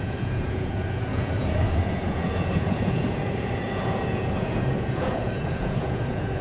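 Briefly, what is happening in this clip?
Double-stack intermodal freight cars rolling past: a steady rumble of steel wheels on the rails, with a faint steady high whine from the wheels running through it.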